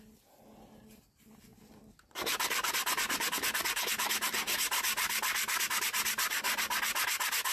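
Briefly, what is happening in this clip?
Sanding on the oak shepherd's crook and hazel shaft: a rasping with a fast, even pulse, in two long spells.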